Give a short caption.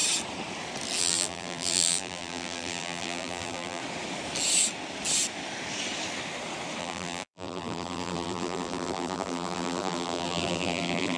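Creek water rushing over rocks in a small riffle, a steady wash heard close from the bank.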